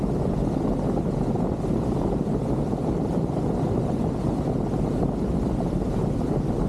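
Motorboat running underway: a steady, even low rumble of engine, water and wind.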